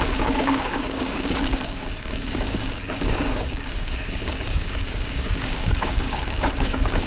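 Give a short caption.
Orbea Occam TR full-suspension mountain bike riding down a dirt trail: low rumble of the tyres on the ground, frequent sharp knocks and rattles from the bike over bumps, and a steady buzz underneath.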